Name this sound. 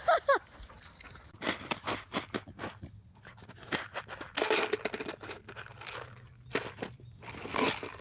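plastic tub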